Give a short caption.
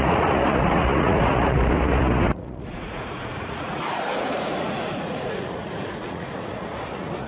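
Missile launching from a warship.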